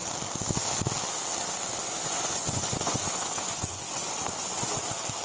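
Chopped okra, onion, garlic and green chilli sizzling in hot oil in a kadhai, with sharp clicks and scrapes of a metal spatula against the pan as they are stirred. The sizzle eases a little toward the end.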